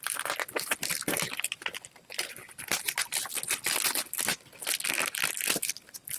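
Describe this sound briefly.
Thin plastic wrapping around a digital-copy code insert being crinkled and torn open by hand: irregular crackles and rips, with a couple of short pauses.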